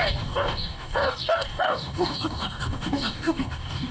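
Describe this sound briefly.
Animal calls: loud, short pitched calls in quick clusters.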